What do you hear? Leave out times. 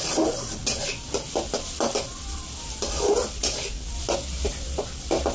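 Food frying and sizzling in a metal kadai, with a metal spatula stirring it and scraping and knocking against the pan.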